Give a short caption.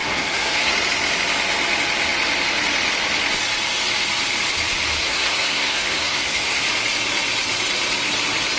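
Band sawmill running, its blade cutting lengthwise through a large log: a steady machine whine over a constant hiss.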